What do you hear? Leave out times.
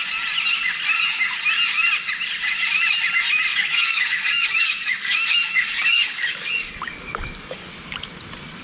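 A flock of birds calling together.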